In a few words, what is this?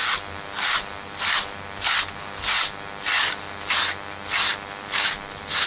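brush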